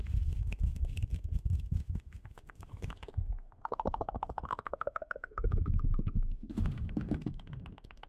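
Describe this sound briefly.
Fast close-mic ASMR triggers: rapid clicking mouth sounds and quick finger and hand sounds on and around the microphone. Two stretches of low thudding come from handling the mic.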